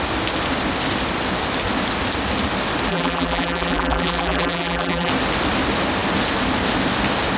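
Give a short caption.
Steady rain falling, an even hiss of many drops with an occasional single drip standing out.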